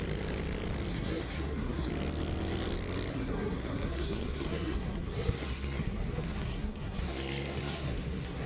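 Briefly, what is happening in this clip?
Small dirt bike engines running and revving on the move, their pitch rising and falling with the throttle.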